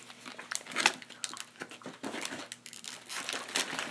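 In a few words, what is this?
candy wrapper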